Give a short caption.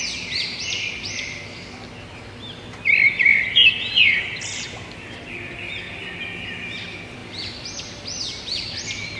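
Many small birds chirping and twittering at once, in rapid high chirps.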